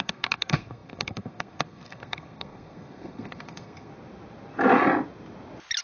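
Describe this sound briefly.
Screwdriver tip and small metal screw clicking and scraping as the motor-mount screw of an electric RC car is unscrewed from its metal motor plate.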